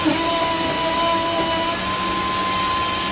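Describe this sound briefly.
Router spindle on a Panasonic six-axis robot arm running steadily as it trims plastic.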